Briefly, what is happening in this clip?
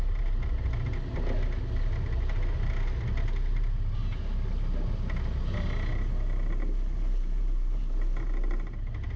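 A sport-fishing boat's engines running, a steady low rumble under a haze of water and air noise.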